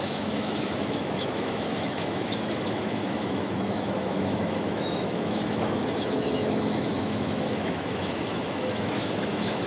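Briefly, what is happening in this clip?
Outdoor ambience: a steady distant rumble, with small birds chirping on and off and a few sharp clicks.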